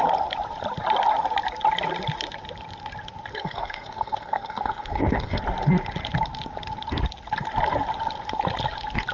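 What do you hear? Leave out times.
Underwater sound through an action camera's housing: water gurgling and sloshing around it.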